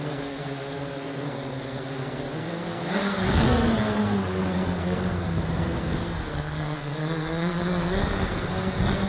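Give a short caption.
Blade 350 QX quadcopter's motors and propellers whirring as heard from the camera on board.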